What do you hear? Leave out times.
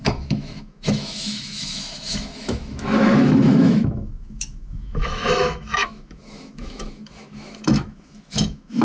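Parts of a monitor holder being handled and fitted onto a desk: rubbing and scraping with scattered clicks and knocks.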